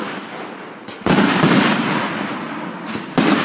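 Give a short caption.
Fireworks display.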